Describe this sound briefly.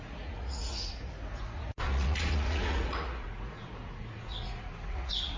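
Sharp metallic clinks of a steel crucible of molten aluminum being handled over a sand mold.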